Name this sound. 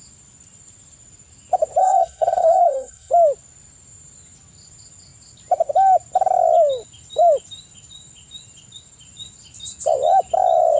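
dove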